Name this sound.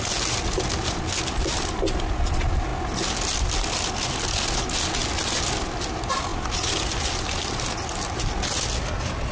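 plastic bag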